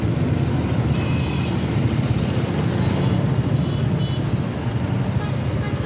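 Busy road traffic at close range: the engines of passing cars, motorcycles and rickshaws running together as a steady low hum.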